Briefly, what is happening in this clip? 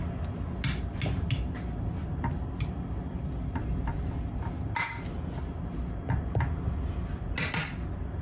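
Metal fork clinking and scraping against a glass baking dish while mashing potatoes: a scattered series of sharp clinks.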